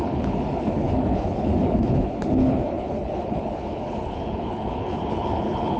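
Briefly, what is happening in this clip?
Dubai Metro Alstom train running underground, heard from inside the car as a steady rumble of wheels on rail.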